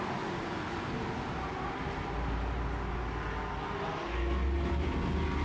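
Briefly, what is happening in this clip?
Audi R8's 4.2-litre FSI V8 accelerating.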